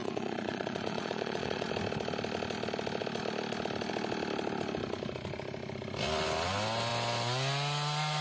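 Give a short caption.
Stihl chainsaw running at high revs, the throttle swelling and dropping again and again, with longer steady stretches as the chain cuts through a felled log.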